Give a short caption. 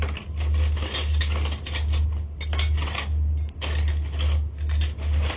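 Miniature stainless-steel toy pots, plates and spoons clinking and clattering as they are handled and set down on a stone floor.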